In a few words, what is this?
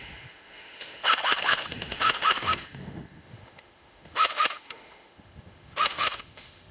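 airsoft gun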